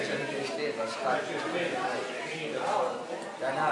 Binnenstad, Eindhoven, Nederland - Eindhoven Wokrestaurant Easy Wok & Go Vestdijk
Vestdijk Eindhoven, wokrestaurant Easy Wok & G, people talk, eat and sizzling wok sounds